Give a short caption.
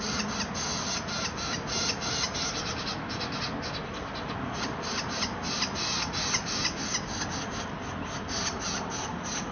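Northern flicker nestlings begging from inside the tree-cavity nest, a raspy hissing buzz pulsing rapidly, while being fed by a parent.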